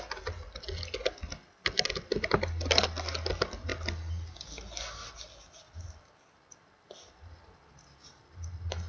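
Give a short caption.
Someone typing on a computer keyboard: irregular, quick keystroke clicks with short pauses between bursts. A low hum comes and goes underneath.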